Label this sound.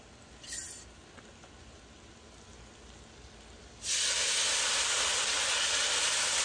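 sizzling liquid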